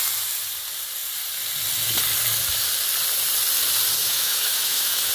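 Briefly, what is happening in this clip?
Tra catfish steaks and minced lemongrass frying in hot fat in a steel wok.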